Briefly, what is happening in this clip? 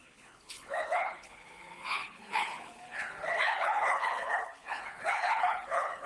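A pack of dogs barking and yelping together, many voices overlapping.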